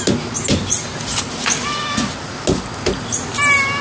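A cat mewing twice, short high calls about one and a half seconds in and near the end, with a few light knocks in between.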